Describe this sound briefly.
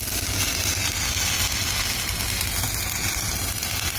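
Stick-welding arc crackling and sputtering steadily as a rod electrode burns along a joint on a steel pipe tee.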